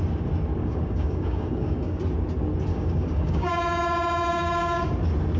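Warning horn of a Reko-ET electric railcar, heard from its driving cab: one steady single-pitched blast of about a second and a half, a little over halfway through, over the continuous low rumble of the railcar running along the track.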